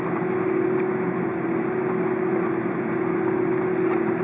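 Airbus A330 cabin noise while taxiing: the jet engines running at low taxi thrust, heard from inside the cabin as a steady hum with one constant tone.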